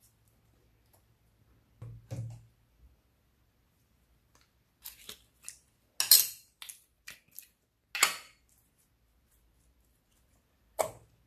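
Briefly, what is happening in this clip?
Small plastic slime pots being opened and handled and slime pulled out by hand: scattered short clicks, snaps and squelches with quiet gaps between.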